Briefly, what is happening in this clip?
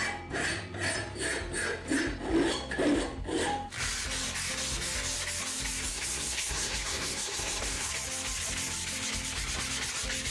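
A hand file is stroked over the steel tang of a rusty bread-cutter blade, about ten even strokes.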